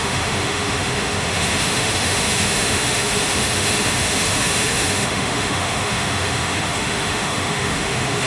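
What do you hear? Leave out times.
Belt grinder running with a small contact wheel while a Timascus (layered titanium) pocket clip is ground against it by hand, taking off material in bites. The motor hum stays steady.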